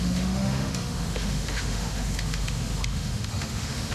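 Pork sisig sizzling on hot oval sizzling plates over gas burners, with a metal spoon scraping and clicking against the plate as the meat and egg are stirred and chopped.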